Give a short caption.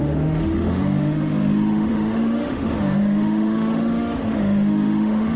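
2386cc Volkswagen air-cooled flat-four race engine on twin 48 IDF downdraught Weber carburettors, heard from inside the cabin under hard driving. Its note climbs and drops again and again as the car accelerates between corners and lifts off.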